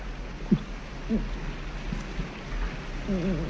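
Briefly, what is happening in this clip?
A steady rushing hiss like running water, broken by a few sharp clicks.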